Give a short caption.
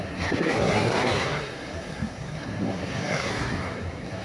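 Small sea waves washing up over bare feet at the water's edge.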